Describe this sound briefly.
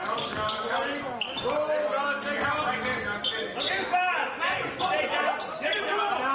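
A basketball being dribbled and bouncing on a hardwood gym floor, many single thuds through the whole stretch, in a reverberant hall with voices calling out over it.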